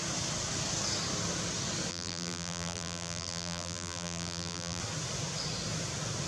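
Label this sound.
traffic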